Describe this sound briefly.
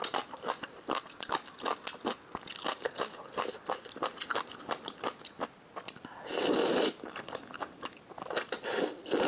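Close-up eating sounds: wet chewing and mouth clicks of a person eating sticky, sauce-coated fire-chicken (Buldak) instant noodles, broken by about five loud slurps as mouthfuls of noodles are sucked in.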